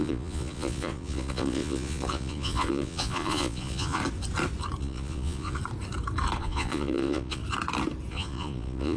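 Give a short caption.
Crushed ice being bitten and chewed: a continuous run of irregular crunches and crackles.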